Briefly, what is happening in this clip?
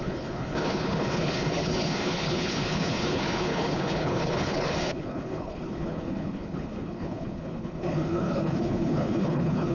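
Jet airliner noise: a steady rush with high, steady whining tones. The sound changes abruptly several times where the footage is cut.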